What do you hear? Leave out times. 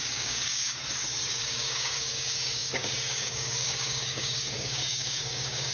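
Vacuum cleaner running steadily, its nozzle sucking up scraped seam-sealer flakes and rust debris from a car's trunk floor, with a low motor hum under the hiss of the airflow and a few faint clicks.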